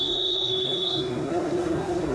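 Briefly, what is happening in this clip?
Electric train at a station platform: a steady hum throughout.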